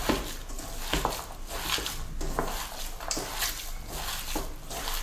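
Hands kneading raw minced beef with chopped onion and herbs in a stainless steel bowl: wet squishing and rubbing, with many small irregular clicks of fingers against the metal bowl.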